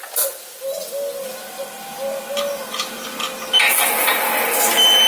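Sieg SC4 bench lathe switched on with a click about three and a half seconds in, its four-jaw chuck spinning up and the machine sound rising steadily, with a thin high whine. Before that, only a few faint clicks.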